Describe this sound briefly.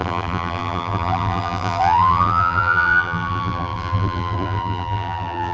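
Fire engine siren wailing. It rises quickly.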